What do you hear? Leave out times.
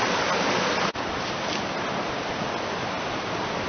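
Creek water rushing.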